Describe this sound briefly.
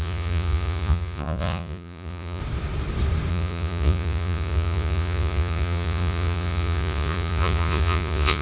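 Plastic ceiling shroud and return-air grille of a Coleman Mach rooftop air conditioner being pressed into place by hand: scattered plastic clicks and knocks over a steady low rumble.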